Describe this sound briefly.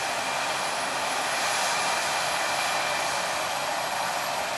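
Claas Lexion 7500 combine harvester working in barley.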